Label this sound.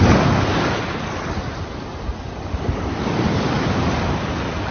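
sea waves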